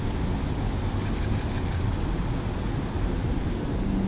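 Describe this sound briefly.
Steady city street ambience: a low traffic rumble and noise off the wet street.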